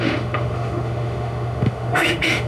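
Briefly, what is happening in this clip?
Mock straining noises made by a person's voice, as if pushing on the toilet.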